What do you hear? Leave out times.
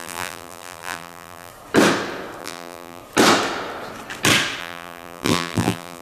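Axe splitting firewood on a chopping stump: six sharp woody chops at irregular intervals, each blow ringing briefly.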